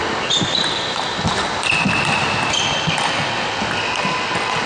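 Table tennis rally: the ball clicking sharply off the rackets and bouncing on the table, a knock every half second or so, with short high squeaks of players' shoes on the court floor.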